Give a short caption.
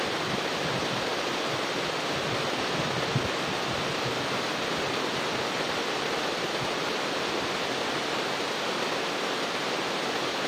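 Shallow stream rushing over rocks in a small cascade: a steady, even rush of water.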